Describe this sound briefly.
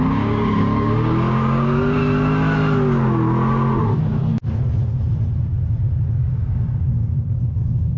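A drift car's engine revving up and down over and over while the tyres squeal through a drift.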